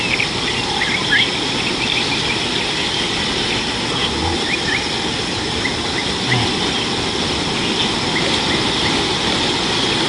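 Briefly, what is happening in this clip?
Outdoor riverside ambience: a steady high drone of insects, with many short bird chirps scattered throughout over a low, even rushing background.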